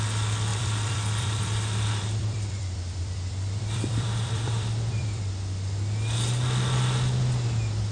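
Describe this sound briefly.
CNC lathe turning a steel bar with a CoroTurn Prime insert: a steady low spindle hum, with hissing cutting noise while the tool is in the cut.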